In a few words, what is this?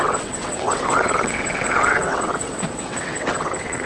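frog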